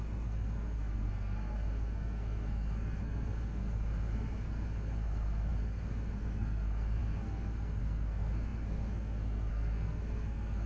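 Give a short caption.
SUV engine idling steadily, heard from inside the cab as a low, even rumble.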